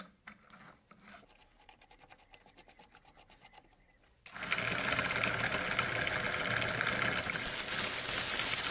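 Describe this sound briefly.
A few light clicks as the watch bezel is handled and fitted onto the threaded spindle.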